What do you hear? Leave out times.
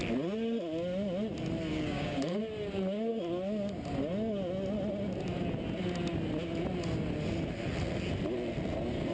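Motocross bike's engine revving hard under race riding, heard from the rider's helmet: its pitch keeps climbing and falling as the throttle opens and closes through gear changes and corners.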